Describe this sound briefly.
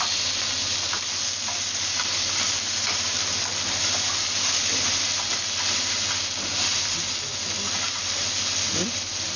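Sliced wiener sausages and onion wedges sizzling steadily in a frying pan as they are stirred with cooking chopsticks.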